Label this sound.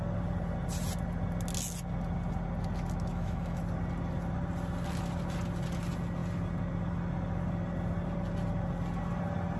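cotton picker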